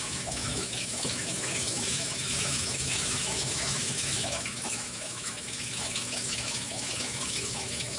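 Water running steadily from a handheld shower sprayer as a wet dog is rinsed in a bathtub, an even rush of water that does not let up.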